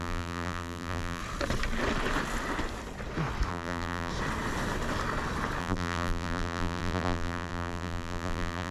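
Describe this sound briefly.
Mountain bike riding fast down a loose, rocky dirt trail: steady crunch of the tyres over gravel and stones, with many small clicks and rattles from the bike, under a low rumble of wind buffeting the action camera's microphone.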